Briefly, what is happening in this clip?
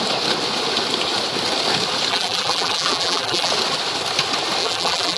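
A mass of netted fish thrashing at the surface of shallow pond water, a steady, dense splashing and churning full of small crackles.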